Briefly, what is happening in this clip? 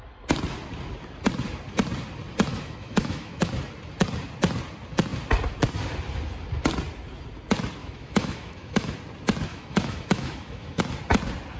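Aerial fireworks shells bursting in rapid succession.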